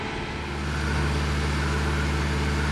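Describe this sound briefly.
Heavy diesel engines running as a truck tows a boat on a low trailer.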